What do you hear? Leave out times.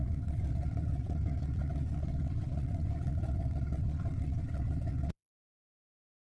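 Port Hino 175 hp marine diesel running steadily, heard at its wet exhaust outlet on the hull: a low, even exhaust pulse with cooling water discharging.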